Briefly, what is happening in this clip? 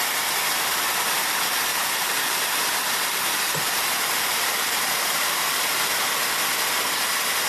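Steady hiss of a mist coolant nozzle blowing on the work at a DoAll vertical mill, with the mill running underneath at an even level.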